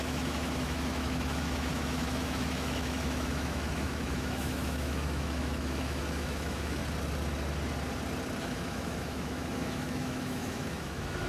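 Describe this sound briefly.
Steady engine hum from airport apron machinery, a low constant drone under an even noise that holds throughout with only brief dips.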